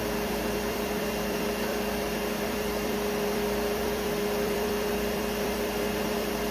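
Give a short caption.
Creality Ender 3 V3 KE 3D printer running with a steady hum from its fans and motors.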